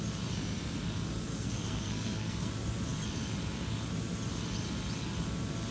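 Engine-driven brush cutter running steadily, a constant droning hum with a slight waver in pitch as the cutter is swung through grass.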